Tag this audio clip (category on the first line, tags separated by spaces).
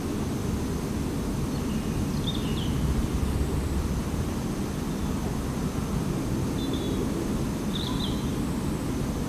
Soundscapes > Nature
data-to-sound soundscape sound-installation field-recording raspberry-pi weather-data alice-holt-forest Dendrophone modified-soundscape phenological-recording artistic-intervention natural-soundscape nature